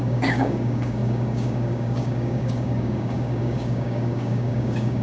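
Steady low hum of refrigeration: the store's glass-door drink coolers and ice merchandiser running. A few faint short taps sound over it.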